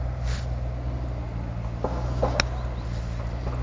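A single sharp click of a putter striking a golf ball, a little past halfway, over a steady low background hum.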